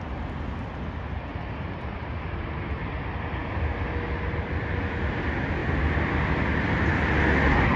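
Jet airliner engines, a steady rushing roar that grows louder over several seconds and cuts off suddenly near the end.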